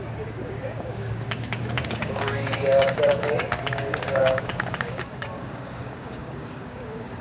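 Scattered clapping from a small group of spectators, starting about a second in and dying away about four seconds later, with voices calling out over it.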